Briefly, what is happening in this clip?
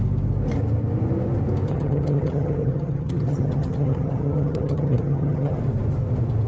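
Nissan Diesel KL-JP252NAN city bus's diesel engine, heard inside the cabin, pulling away and rising in pitch through several gear changes.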